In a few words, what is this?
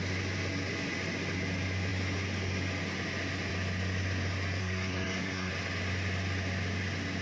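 combine harvester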